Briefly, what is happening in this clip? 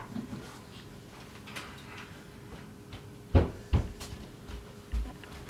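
A few short knocks and thuds of movement and handling near a door, like a door or cupboard knocking.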